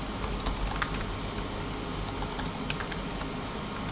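Typing on a computer keyboard: quick, irregular key clicks, some in short runs, over a low steady hum.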